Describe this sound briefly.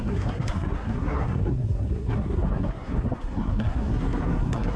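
Wind buffeting the microphone of a camera on a fat bike riding fast down a dirt trail, with the rumble of the wide tyres on the dirt, loud and steady with a few brief lulls.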